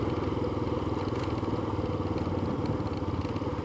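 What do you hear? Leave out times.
Yamaha FZ25 motorcycle's single-cylinder engine running as the bike rides slowly along, heard from a camera on the bike.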